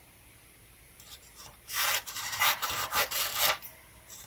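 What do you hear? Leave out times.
Scissors cutting through sheets of printer paper in runs of snips, with paper rustling as the cut strips are handled.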